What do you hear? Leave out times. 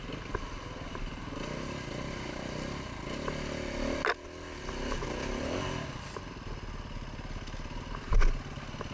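Enduro dirt bike engine running and revving up and down as it is ridden along a rough trail, heard from a camera mounted on the bike, with a few sharp knocks.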